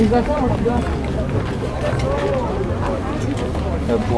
Soundscapes > Urban
Calpe Market 3
spanish, street, people, market, chatter, voices, field-recording, Tascam-DR-40X